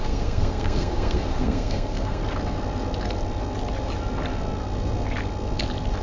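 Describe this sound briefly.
Someone chewing a mouthful of ghee-rich fried rice, with scattered small clicks and mouth sounds. A steady low hum runs underneath.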